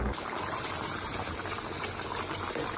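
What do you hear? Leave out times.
Beef rendang curry simmering in a wok, bubbling with many small pops over a steady hiss.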